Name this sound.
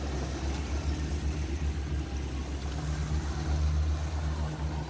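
mixer truck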